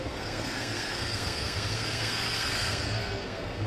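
Steady background noise with a low rumble and a hiss that swells slightly around the middle, with no distinct event standing out.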